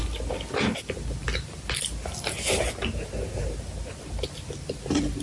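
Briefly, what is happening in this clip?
Close-miked chewing and wet mouth sounds of a mouthful of chicken liver curry and rice, with many scattered short clicks.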